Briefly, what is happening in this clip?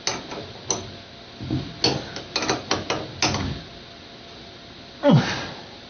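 Scattered sharp metallic clicks and knocks from hands adjusting the cutting tool and tool post on a stopped metal lathe.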